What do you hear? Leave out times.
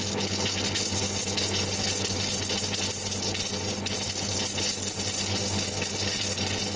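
Steady hiss of an electric welding arc from an automatic pipe welding machine's torch laying a weld on a steel pipe, over a steady low electrical hum.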